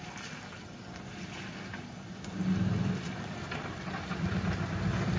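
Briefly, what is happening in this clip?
Suzuki Vitara (Escudo/Sidekick) SUV approaching on a wet road, its engine hum and tyre hiss growing steadily louder as it nears.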